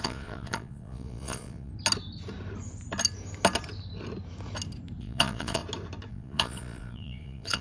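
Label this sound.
wrench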